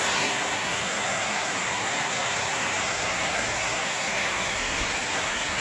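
Steady, even rush of a fast-flowing woodland stream, with one brief low bump about five seconds in.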